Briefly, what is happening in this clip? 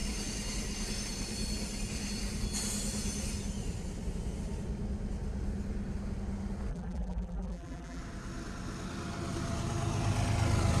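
Diesel freight trains passing. First a BNSF locomotive consist rolls by at a distance with a steady low hum.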